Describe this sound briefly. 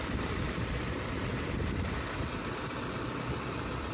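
Truck engine running steadily to drive the truck-mounted hydraulic crane.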